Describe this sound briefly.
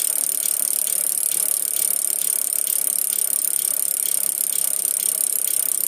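Steady noise of a bicycle in motion, with tyres rolling over the street and wind, picked up by a camera mounted on the bike, under a constant high hiss.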